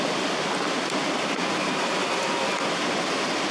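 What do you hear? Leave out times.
Steady outdoor background noise of wind and nearby water, an even hiss with no clear single event.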